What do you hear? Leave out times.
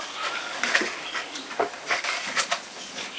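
Light handling noise: scattered soft clicks and rustles of foam board pieces being picked up and handled.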